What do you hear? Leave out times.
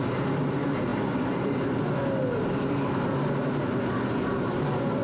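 Steady in-flight noise inside the cockpit of a Canadian CT-114 Tutor jet trainer: its single turbojet engine running and air rushing over the canopy.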